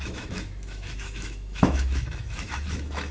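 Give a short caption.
Pestle grinding and crushing garlic, shallots, turmeric and peppercorns in a cobek mortar, in rubbing, scraping strokes.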